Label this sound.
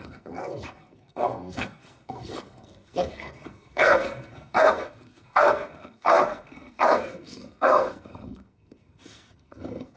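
dog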